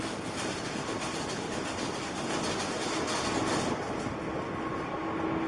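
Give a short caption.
Bombardier Q400 turboprop airliner taxiing with its two Pratt & Whitney PW150A engines and six-blade propellers turning at low power: a steady rushing drone with a constant low hum.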